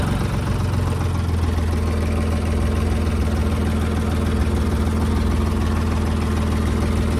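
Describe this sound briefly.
Ford tractor's diesel engine idling steadily, with a tall straight exhaust stack.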